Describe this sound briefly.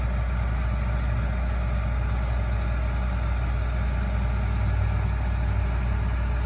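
John Deere 9760 combine and a John Deere tractor running steadily together: a constant deep diesel drone with a steady machinery hum over it.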